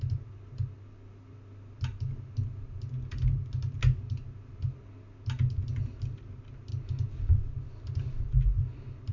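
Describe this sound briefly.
Computer keyboard keys tapped in irregular runs of clicks, with quieter gaps in between, as editing shortcuts are pressed.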